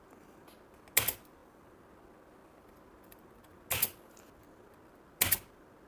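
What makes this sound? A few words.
desoldering tool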